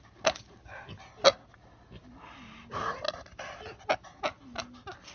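A pig sniffing and snuffling right at the microphone in quick, sharp sniffs, with a couple of short low grunts.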